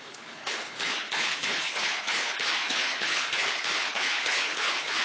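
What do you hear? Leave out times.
A mallet tapping a new pin into a Dana 30 differential carrier.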